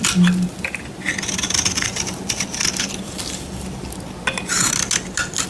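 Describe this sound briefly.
A snap-off utility knife blade shaving curls off a bar of old, dry soap.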